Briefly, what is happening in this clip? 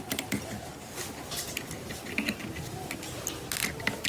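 A screwdriver working screws in and out of a plastic toy RC car chassis: scattered small clicks, taps and scrapes of metal on plastic.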